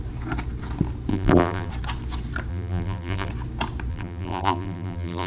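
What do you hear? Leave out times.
A cardboard trading-card box being opened by gloved hands: scattered light clicks and rustles of cardboard and packaging.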